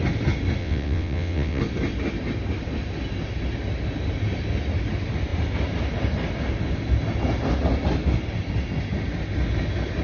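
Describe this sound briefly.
Tank cars of a long freight oil train rolling past: a steady rumble of steel wheels on rail with clickety-clack over the rail joints.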